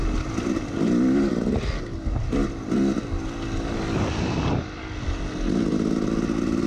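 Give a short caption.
Dirt bike engine being ridden hard over a trail, its pitch rising and falling as the throttle is worked and gears change.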